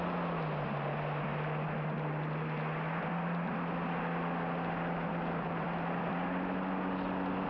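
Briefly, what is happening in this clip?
Kawasaki SX-R 1500 stand-up jet ski's four-stroke inline-four engine running at speed over a steady rush of water and wind.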